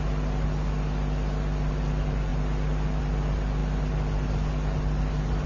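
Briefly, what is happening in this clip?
A steady low electrical hum with a hiss over it, unchanging throughout. This is the background noise of the recording setup, with no other sound standing out.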